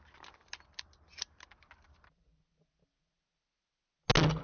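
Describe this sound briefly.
Shotgun fire.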